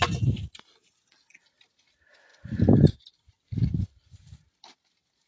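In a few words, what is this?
puppy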